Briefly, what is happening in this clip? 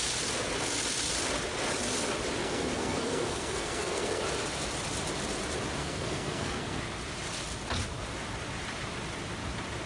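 Automatic rollover car wash gantry at work, its rotating brushes scrubbing a car under spraying water.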